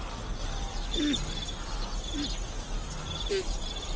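Natural grassland ambience: a steady high insect chirring, with three short animal calls a little over a second apart, the first one, about one seconds in, the loudest.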